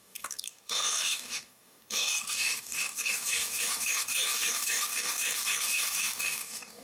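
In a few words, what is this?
spoon stirring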